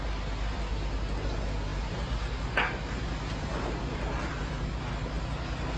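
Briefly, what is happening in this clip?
Steady low electrical hum with hiss.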